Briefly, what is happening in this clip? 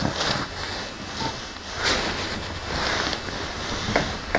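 Rustling of cloth and handling noise close to the microphone over a steady hiss.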